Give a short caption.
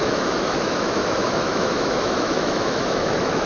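Creek water rushing steadily over a small rocky falls and riffle, an even, unbroken rush.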